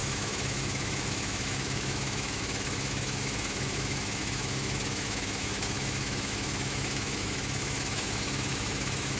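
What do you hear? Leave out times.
Electric embroidery machine running steadily, its needle stitching at a fast, even rate with a constant motor hum and rattle.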